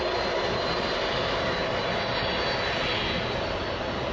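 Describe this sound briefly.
Boeing 767-300's twin jet engines running at low thrust as the airliner taxis: a steady rumble with a high whine and a lower hum, easing slightly in loudness.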